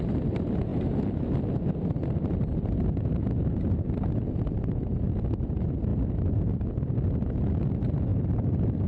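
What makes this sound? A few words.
wind noise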